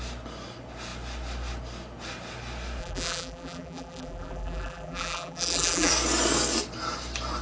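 A person eating noodles: soft eating noises, then a long, noisy slurp of about a second, the loudest sound, around six seconds in.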